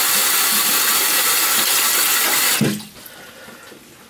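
Running water, a loud steady hiss that is shut off about three seconds in with a single clunk, leaving quiet room tone.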